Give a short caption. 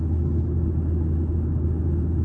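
Steady cabin noise of a Boeing 737 jetliner in flight, heard from a window seat over the wing: a deep, constant engine drone under an even rush of airflow, unchanging throughout.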